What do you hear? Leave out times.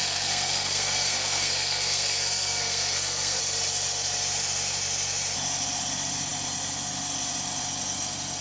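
PowerBoss Armadillo 10X ride-on street sweeper running steadily as it drives and sweeps: an even engine hum with a steady high hiss over it.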